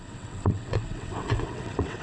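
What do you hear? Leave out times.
Underwater sound of a scuba diver breathing through a regulator: a steady low rumble.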